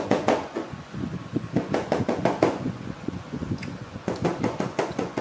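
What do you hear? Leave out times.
Close-up eating sounds.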